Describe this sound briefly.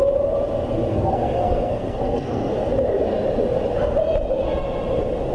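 Indoor swimming pool ambience in a reverberant hall: a steady hum with faint gliding tones drifting through it and water moving around the camera at the surface.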